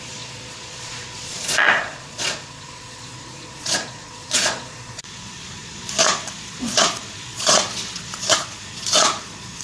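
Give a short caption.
Kitchen knife chopping chives on a wooden cutting board.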